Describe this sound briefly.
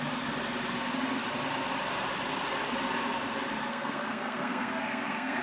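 Powermatic 1150 drill press running steadily, its 3/4 horsepower single-phase motor and spindle giving an even mechanical hum and whir.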